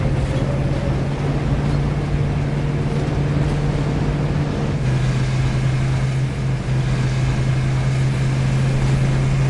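Steady low drone of a vehicle engine with road rumble while driving; the engine's hum holds one pitch throughout.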